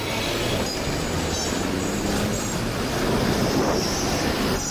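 Steady road traffic noise, with a high squeal starting near the end.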